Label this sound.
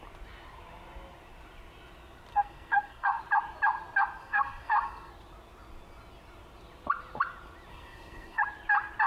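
turkey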